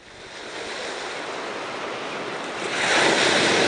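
Ocean surf washing onto a beach, a steady rush of water that fades in and swells louder about three seconds in.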